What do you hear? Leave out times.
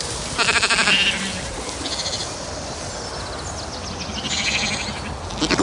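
Zwartbles sheep and lambs bleating, several separate calls.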